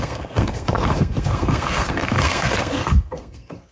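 Clear plastic zippered book pouches being handled and opened: rustling, crinkling plastic for about three seconds, then quieter, with one sharp click near the end.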